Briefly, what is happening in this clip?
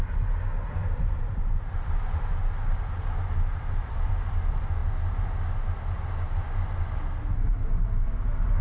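Exhaust of a 2018 Audi RS4 Avant's 2.9-litre twin-turbo V6 as the car drives by.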